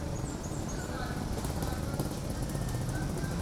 Baisha, Hainan, China - Guanyua junction on a Saturday morning
Guanyua junction on a Saturday morning. Busses criss-crossing the county–and island–interchange on the side of the street here. Recorded on a Sony PCM-M10 with build-in microphones.